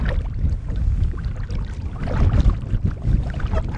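Wind buffeting the microphone in a gusty, fluttering rumble, with water lapping and splashing against a kayak or bank in short scattered crackles.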